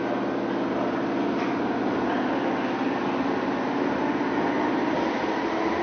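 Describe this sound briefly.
Keihan 2600 series electric train running steadily, heard from inside the passenger car: an even hum of motors and gears over wheel and rail noise.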